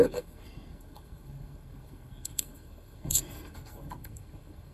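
Small jeweller's pliers being picked up and handled: a short clatter of clicks at the start, then a few light clicks, with a sharper one about three seconds in.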